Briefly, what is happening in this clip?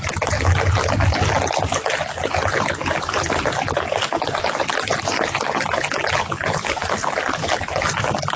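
Light rain pattering on the leaves of a citrus tree, with drops dripping from the branches in a dense, steady patter.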